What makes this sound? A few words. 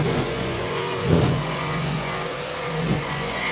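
jigsaw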